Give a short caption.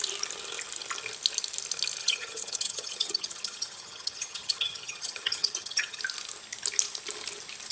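A thin stream of tap water runs steadily into a white sink basin, broken by frequent irregular small splashes and clicks as a cat laps at the falling stream.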